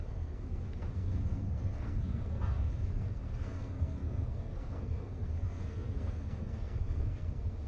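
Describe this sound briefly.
Air-electric PCC streetcar running along the rails, heard from its cab as a steady low rumble.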